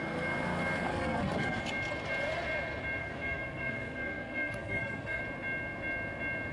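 Railroad grade-crossing warning bell ringing steadily as the crossing lights flash, with a car driving past through the crossing in the first two seconds.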